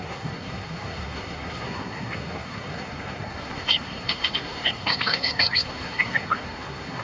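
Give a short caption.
Birds calling.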